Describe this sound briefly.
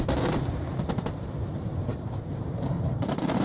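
Aerial firework shells bursting over and over in quick succession, with a steady rumble between the bangs.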